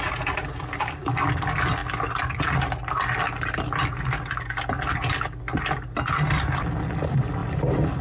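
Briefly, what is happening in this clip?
Mussels and tomato-onion sauce cooking in a stainless steel pot, bubbling and hissing while a utensil stirs and tosses spaghetti, clinking and scraping against the pot.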